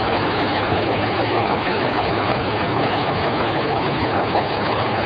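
Baby diaper production machine running: a loud, steady mechanical din with a constant low hum beneath it.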